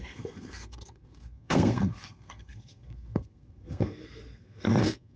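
Handling noises as a stack of comic books is lifted out of a cardboard shipping box: a few short thuds and paper shuffles, with a sharp click about three and a half seconds in.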